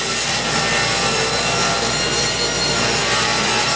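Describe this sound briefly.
Table saw ripping birch boards lengthwise.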